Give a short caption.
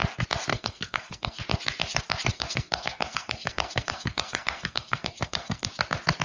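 Indian head massage percussion: hands rapidly striking the scalp in sharp, even claps.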